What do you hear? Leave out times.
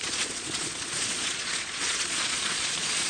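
Dry fallen leaves and twigs rustling and crackling, with many small snaps.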